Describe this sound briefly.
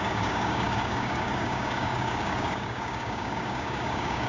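Semi truck's diesel engine idling steadily.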